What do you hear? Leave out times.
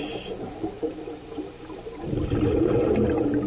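Scuba regulator breathing underwater: a short hiss as the diver inhales through the demand valve.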